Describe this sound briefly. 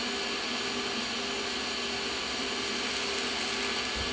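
TIG welding arc hissing steadily as it burns on an old copper penny laid on a mild steel plate.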